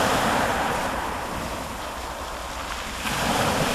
Small Waves crashing on a on shale beech with nearby footsteps and people. Recorded using a TASCAM DR-05 with wind muffler. Both ends left open for your own editing fade. On playback, there seems to be a very high pitched 'tick' in places. This is NOT part of the original recording and is NOT included when 'Downloaded'. I think this must be a slight fault on the web site.